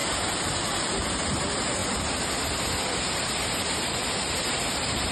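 Waterfall in heavy spate, a mass of white water pouring over rock ledges, making a steady, full rush of noise.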